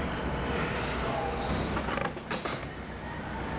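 A wooden door being handled, its latch and hinges clicking and creaking in a short cluster about two and a half seconds in, over a steady low hum.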